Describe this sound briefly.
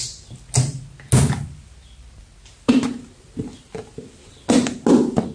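Slime being poured and peeled out of plastic tubs into a bowl of other slime.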